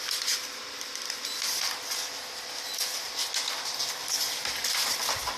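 Pages of a bound paper case file being turned by hand: paper rustling with scattered light clicks and taps.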